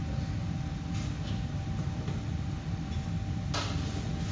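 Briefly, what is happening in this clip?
Commercial kitchen ambience: a steady low hum of fans with a faint steady tone over it, and scattered knocks and clinks of pots and utensils, some in quick clusters.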